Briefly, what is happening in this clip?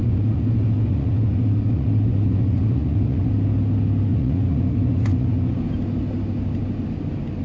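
Pickup truck's engine and road noise heard from inside the cab while driving.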